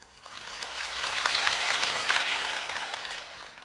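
Audience applauding: the clapping swells within the first second, then thins out and cuts off abruptly at the end.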